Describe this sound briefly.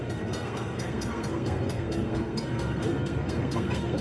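Freight train of covered hopper cars rolling past at close range.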